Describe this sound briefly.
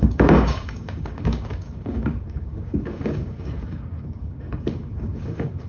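Scattered plastic clicks and knocks as push-in trim clips and tabs on a BMW i3s front bumper and grille cover are pressed and pried.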